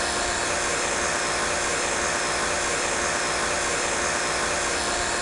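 Hilmor two-stage 5 CFM vacuum pump running steadily, a faint even hiss with a light hum, pulling a deep vacuum on a mini-split's refrigerant lines as the micron reading falls.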